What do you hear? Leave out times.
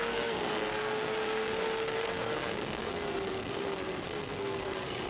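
Kawasaki ZX-10R superbike's inline-four engine at racing revs, heard onboard over wind noise.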